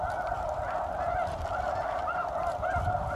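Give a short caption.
A steady chorus of many overlapping snow goose calls, high-pitched honks that never break off.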